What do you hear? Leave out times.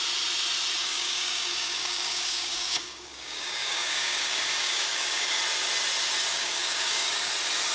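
Plasma cutter hissing steadily as it cuts through a steel shock tower.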